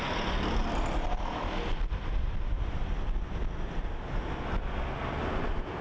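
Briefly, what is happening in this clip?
City road traffic with wind buffeting the microphone.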